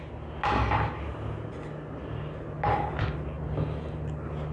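Thin wooden wall panels of a scale-model house being handled and set down on a table: a light knock about half a second in and two more close together near three seconds in, over a faint steady hum.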